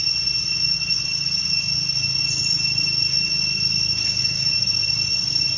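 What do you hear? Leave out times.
A steady, high-pitched insect drone of two even tones, over a low rumble.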